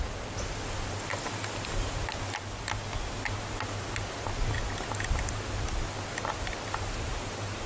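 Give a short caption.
Steady high hiss with a string of sharp clicks and ticks.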